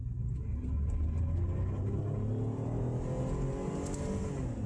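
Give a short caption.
Car engine heard from inside the cabin while driving. Its note climbs steadily as the car accelerates.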